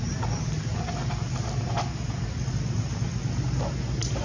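Steady low hum of an engine running, with a few faint short chirps over it.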